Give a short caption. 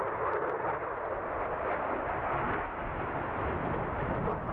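F-16 fighter jet's engine.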